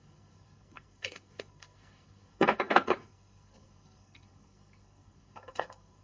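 Short clicks and clatter of kitchenware: a loud rapid cluster of knocks about midway, then a few light clicks near the end as sliced garlic is dropped into a cold nonstick frying pan with olive oil. There is no sizzle yet.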